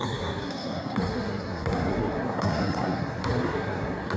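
Basketball dribbled on an indoor court: about seven sharp bounces at an uneven pace, with short high squeaks from sneakers on the floor over the hall's steady background noise.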